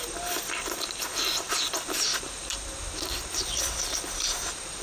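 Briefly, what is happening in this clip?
Close-up eating sounds of a man chewing saucy fried chicken wings: a busy run of wet lip smacks and chewing clicks, with bursts of crunchy chewing.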